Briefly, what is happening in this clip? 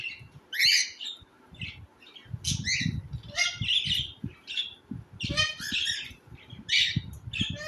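Cockatiel chicks calling: a steady run of short chirps and squawks, a few of them markedly louder, with a faint low muffled noise underneath.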